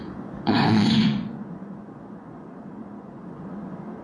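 A woman clears her throat once, a short burst about a second in that fades within half a second, then only low room tone.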